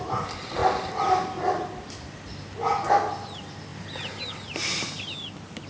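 Young chickens making soft, low, trilling calls, then a quick run of short, high, falling peeps a little past the middle.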